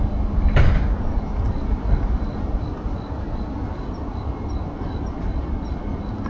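Low, steady rumble of city traffic, with a single sharp knock about half a second in and a couple of faint clicks near the end.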